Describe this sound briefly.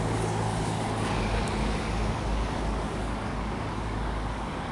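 Road traffic passing by.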